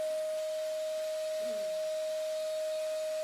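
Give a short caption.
Canister vacuum cleaner running: a constant high motor whine over a steady rush of air.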